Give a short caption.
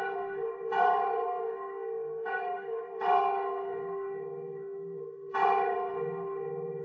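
Swinging bronze church bell ringing in its tower.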